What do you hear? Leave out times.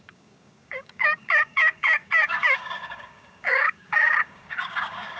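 Wild turkey gobblers gobbling.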